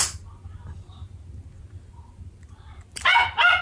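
Two sharp clicks right at the start as the hinged lid of an electric lighter is flipped open, then a dog barking twice near the end.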